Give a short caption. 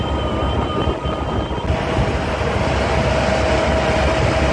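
AgXeed robot tractor on rubber tracks running as it pulls a spading implement through the soil.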